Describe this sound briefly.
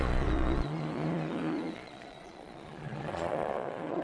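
Car engine sound revving.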